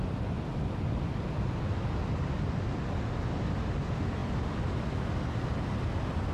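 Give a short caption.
Steady rush of river water pouring over a weir and rocky cascades, an even noise that holds without a break.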